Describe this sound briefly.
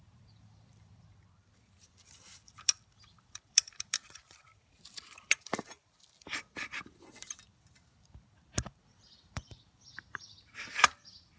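Metallic clinks and jangling of a dethatcher's spring-wire tines and steel spindle hubs being handled and slid onto a Mantis tiller's shafts.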